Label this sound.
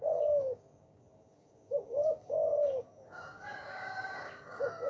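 dove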